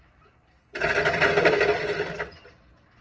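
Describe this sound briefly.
Glock pistol fired at an indoor range, picked up by an overloaded phone microphone as three stretches of harsh, rapid crackling noise.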